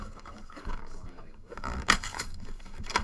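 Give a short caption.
Cardboard outer box of a 2012-13 Upper Deck The Cup hockey box being torn open and handled, and the metal card tin inside slid out onto the table: an irregular run of tearing, scraping and sharp knocks.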